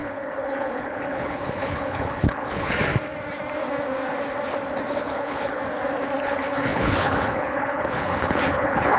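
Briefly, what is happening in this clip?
Honey bees buzzing in numbers around an opened hive, a steady droning hum.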